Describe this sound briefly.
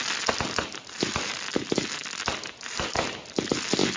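Consumer firework cakes fired together in a finale.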